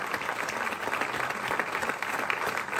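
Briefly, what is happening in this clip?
Crowd clapping and applauding.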